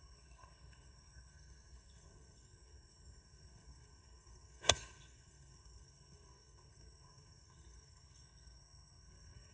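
A pitching wedge striking a golf ball on a full approach shot: one sharp click about five seconds in, over a steady high chirring of insects.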